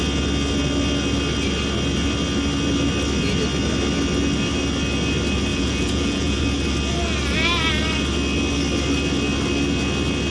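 Cabin noise inside an Airbus A320-214 climbing after takeoff: the CFM56 jet engines and airflow make a loud, steady drone with a strong low hum and steady whining tones.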